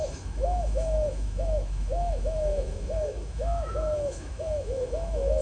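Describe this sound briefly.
Pigeon cooing.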